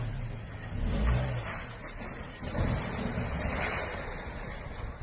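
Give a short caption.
A Toyota Yaris hatchback's engine revving in repeated rises and falls as it drives off.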